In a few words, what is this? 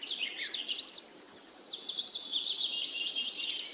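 birds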